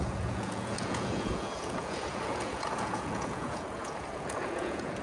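Wind rushing over the microphone and the rolling noise of an e-bike on the move, with a single sharp click about three seconds in.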